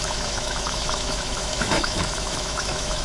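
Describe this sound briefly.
Spring roll deep-frying in the hot oil of an electric deep fryer: a steady sizzle full of small crackles and pops, with a few louder pops.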